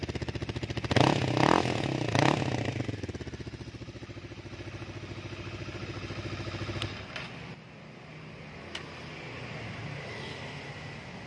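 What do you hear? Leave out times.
SM Sport FE3's 400 cc two-cylinder DOHC engine running through its twin left and right exhausts, sounding fairly fierce.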